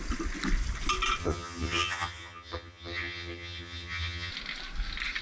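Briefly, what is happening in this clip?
Dishes and utensils clinking and scraping during a meal, in scattered light knocks.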